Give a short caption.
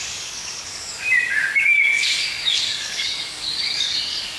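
Birds singing.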